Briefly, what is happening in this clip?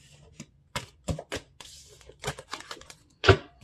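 Tarot cards being picked up and slid together off a wooden tabletop.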